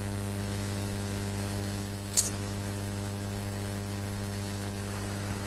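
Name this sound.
mains hum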